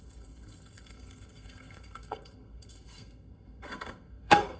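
Melted brown butter being poured from a skillet into a mixing bowl: a faint trickle with small scrapes and ticks of a slotted spoon on the pan. Two sharp knocks come near the end, the second louder and briefly ringing.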